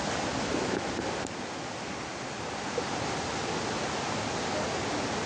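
Forest stream rushing over rocks in a steady hiss of water, with a few brief knocks just under one and a half seconds in.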